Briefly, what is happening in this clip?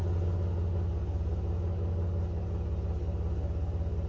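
Ford F-150 pickup engine idling steadily, heard close to the exhaust at the rear of the truck.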